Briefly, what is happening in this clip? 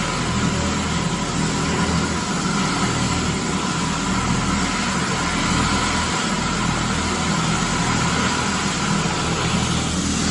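Advance SC750 walk-behind floor scrubber running while it cleans: its vacuum and brush motors make a steady noise with a faint, even whine.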